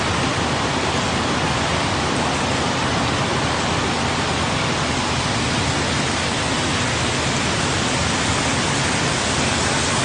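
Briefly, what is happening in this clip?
Floodwater rushing across a road, a steady, unbroken noise.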